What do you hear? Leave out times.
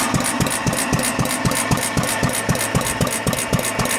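Fairbanks Morse ZC stationary single-cylinder engine running steadily after repairs, with a rapid, even exhaust beat and mechanical clatter.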